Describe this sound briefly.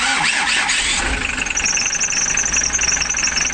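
A freshly rebuilt diesel engine started from cold.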